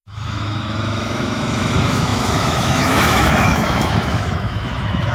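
An off-road SUV's engine running steadily under load, with a broad rush of noise swelling about two and a half seconds in. The sound drops out for a moment right at the start.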